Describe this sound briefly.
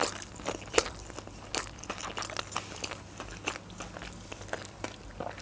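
A person chewing a mouthful of sushi roll with the mouth closed: a steady run of small wet clicks, crackles and soft crunches.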